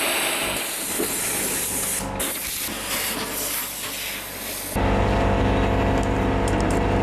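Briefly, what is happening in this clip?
Portable sandblaster hissing as it blasts grit against the rusty sheet steel of a truck door, the hiss wavering and breaking up as the nozzle moves.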